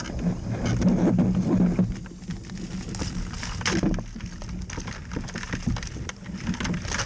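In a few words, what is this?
kayak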